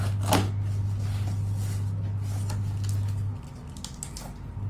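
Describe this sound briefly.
Scissors cutting packing tape on a cardboard box, with scattered snips, crinkling of tape and taps on the cardboard.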